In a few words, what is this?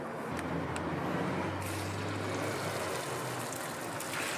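egg sizzling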